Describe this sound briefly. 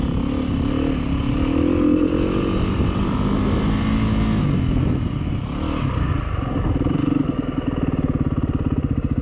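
Dirt bike engine heard from on the bike while riding sandy trails, its pitch rising and falling as the throttle opens and closes.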